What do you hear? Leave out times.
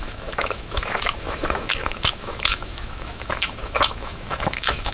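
Close-up chewing and biting of curry-soaked meat and rice eaten by hand: a dense, irregular run of sharp wet mouth clicks and crunches.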